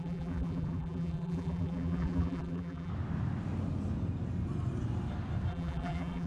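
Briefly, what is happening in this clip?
A stream of motorcycles and cars passing on a multi-lane highway, with a steady rumble of engines and tyre noise.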